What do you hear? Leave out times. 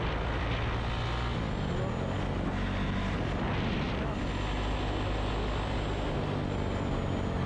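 Loncin LX300 enduro motorcycle's single-cylinder engine running as the bike is ridden, through an exhaust drilled out from stock that gives a more powerful, non-stock sound. The engine note shifts a little in pitch as the throttle changes.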